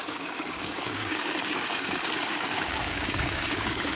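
Spring water pouring steadily from a pipe spout into a stone trough, splashing and churning in the basin.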